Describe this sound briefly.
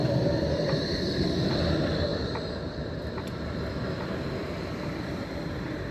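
Yellow Berlin tram running along the street: a rumble of wheels on rail.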